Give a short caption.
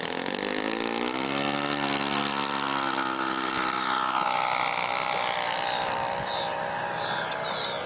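Saito 72 four-stroke glow engine of an RC model airplane opening up to full throttle for takeoff.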